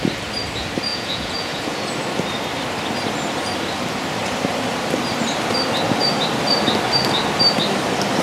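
Woodland outdoor ambience: a steady hiss of background noise, growing slightly louder near the end, with a small bird repeating short high chirps in two runs, and a few soft knocks.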